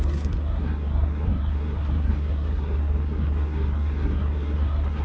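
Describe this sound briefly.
Large diesel tractor engines idling with a steady low hum.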